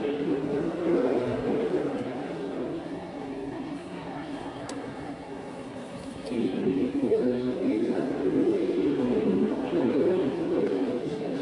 Bratislava hl.st., Námestie Franza Liszta, Bratislava-Staré Mesto, Slovakia - Hráč na fujaru na Hlavné stanici a hlášení spojů
Na cestě z Budapešti při přestup v Bratislavě.